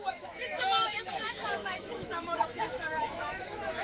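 Overlapping chatter of several spectators' voices close to the microphone.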